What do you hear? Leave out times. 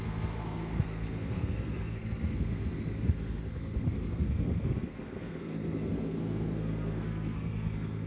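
Twin-engine widebody jet airliner taxiing, its engines at low taxi power.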